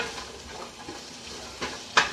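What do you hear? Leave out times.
Sliced onions sizzling in a frying pan while a wooden spoon stirs them.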